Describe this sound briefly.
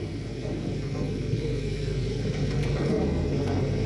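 A car's engine running steadily at low revs, heard from inside the cabin, settling into a steady idle as the car comes to a stop.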